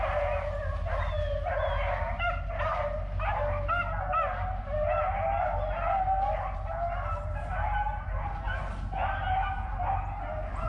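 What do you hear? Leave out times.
A pack of rabbit-hunting beagles baying together, many overlapping voices, as hounds do when running a cottontail's scent trail.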